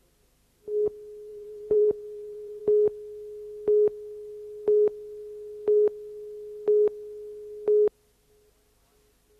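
Videotape countdown leader tone: a steady tone with a louder beep on the same pitch once a second, eight beeps in all, starting about half a second in and stopping about seven and a half seconds in.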